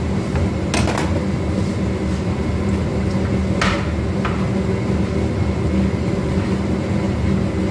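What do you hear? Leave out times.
Steady hum of a kitchen range-hood extractor fan over a lit gas hob, with a scattering of short clinks from a spatula against a frying pan.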